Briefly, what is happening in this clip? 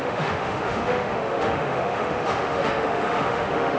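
Miniature ride-on train rolling along its narrow-gauge track: a steady running noise.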